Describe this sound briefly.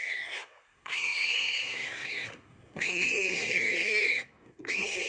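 Warthog screaming in distress as lionesses bite it: four loud squeals.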